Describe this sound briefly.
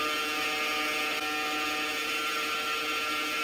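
The Ingenuity Mars helicopter's coaxial rotors spinning in a vacuum test chamber on Earth at Mars-like low pressure.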